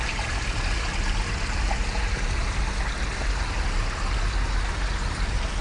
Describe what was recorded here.
round walk, water flow, bells, spoken words ...